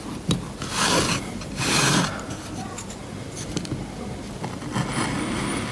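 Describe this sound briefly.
Hand carving gouge slicing into wood to clear the background around a relief design.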